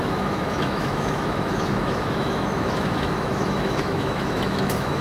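Steady outdoor background noise: an even rushing hiss with a thin constant high whine, and a few faint short chirps over it.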